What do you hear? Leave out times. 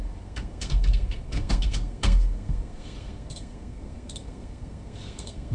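Typing on a computer keyboard in spurts of keystrokes with short pauses between, as names are entered into a spreadsheet.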